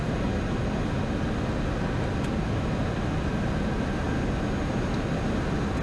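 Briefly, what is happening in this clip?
Flight deck noise of an Embraer 175 airliner on final approach: a steady, deep rush of airflow and engine noise at constant loudness, with a few faint steady tones above it.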